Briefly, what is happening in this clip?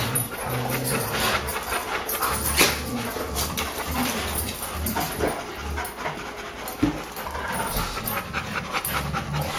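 A group of Labrador retrievers and boxer mixes playing and wrestling together, with play growls and the scuffle and clatter of paws and bodies on a tile floor, in many short knocks and clicks.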